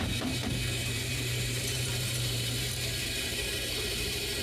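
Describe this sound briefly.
Bandsaw motor running with a steady hum.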